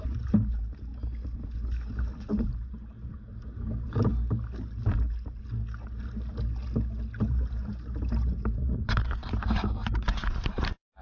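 Kayak paddle strokes, the double-bladed paddle dipping and splashing in the water again and again, over a steady low rumble. A louder, denser splashing stretch comes near the end before the sound cuts off abruptly.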